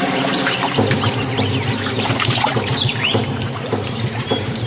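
Water splashing and sloshing as two male platypuses fight in a river, with many small splashes and drips. A few short high chirps come through near the middle.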